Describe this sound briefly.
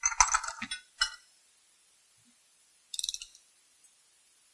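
Hand wrenches working the steel cross-connection bolts of a pipe coupling's flange clamps.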